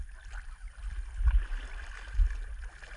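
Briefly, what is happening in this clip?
Water sloshing and lapping against a small boat's hull, with a steady low wind rumble on the microphone and a couple of dull bumps.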